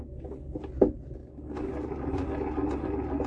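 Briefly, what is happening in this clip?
Old Lister diesel generator engine being turned over with the decompressor lifted. A few light ticks come first.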